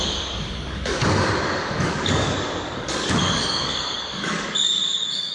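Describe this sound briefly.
Squash rally.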